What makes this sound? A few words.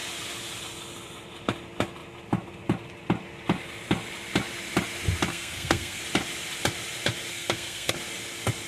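hammer tapping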